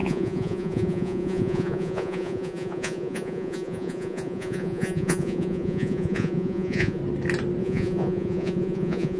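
Small dogs at a steel bowl of dry kibble on a tile floor: sparse, light, irregular clicks and crunches over a steady low hum.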